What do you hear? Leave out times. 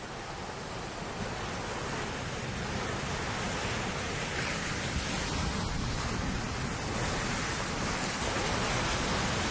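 Sea surf, a rushing wash that swells and eases in slow waves.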